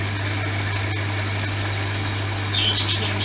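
Steady low hum with an even hiss: aquarium air pumps running and sponge filters bubbling.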